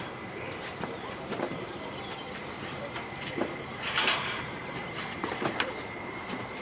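Scattered light knocks and clanks of a metal lattice tower section being walked upright by hand, with one louder clattering scrape about halfway through.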